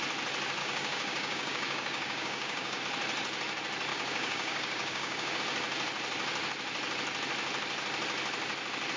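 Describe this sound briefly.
Sawmill machinery running steadily with an engine sound.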